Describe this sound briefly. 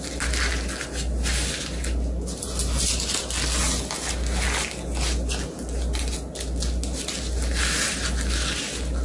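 Sheets of dried laver (gim) crinkling and rustling as gloved hands roll rice up in them, with irregular small crackles and rubbing sounds.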